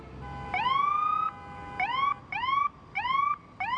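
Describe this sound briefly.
Emergency vehicle siren sounding in short rising chirps, repeated in quick clusters.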